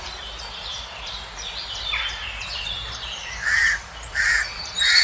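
Three short raspy calls from hooded crows at the nest in the second half, about half a second apart, over constant high twittering of small songbirds.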